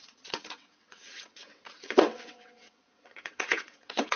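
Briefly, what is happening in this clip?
Packaging being handled.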